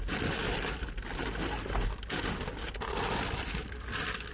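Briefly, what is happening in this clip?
Plastic snack-bag packaging crinkling and rustling in irregular crackles as groceries are stuffed into a fabric backpack, over a low steady rumble.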